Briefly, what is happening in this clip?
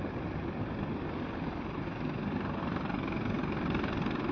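MH-53E Sea Dragon helicopters, their three T64 turboshaft engines and seven-blade main rotors, making a steady heavy drone that grows louder as they come closer.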